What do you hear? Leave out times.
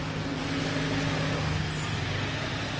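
A motor vehicle engine running with a steady low hum.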